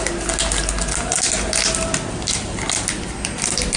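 A small clear plastic parts bag crinkling as fingers handle it and pick it open to get out a new valve seat from a regulator service kit: irregular, short crackles, several a second.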